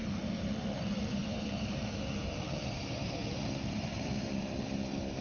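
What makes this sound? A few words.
airplane engine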